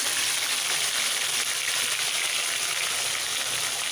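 Hot frying oil in a pan sizzling loudly as wet ground masala paste is dropped in, a dense steady crackle that eases a little toward the end.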